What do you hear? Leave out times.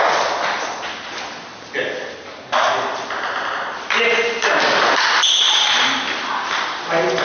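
Celluloid-type table tennis balls clicking off bats and the table at irregular intervals, each click with a short echo, and voices in the background.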